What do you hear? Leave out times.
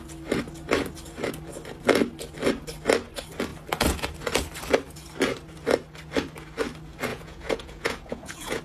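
Hard frozen crushed ice being bitten and chewed.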